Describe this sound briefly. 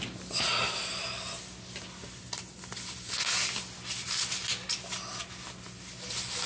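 Fabric rustling and scratchy tearing sounds, in several short bursts, as a black padded knee sleeve is handled and pulled over a leg.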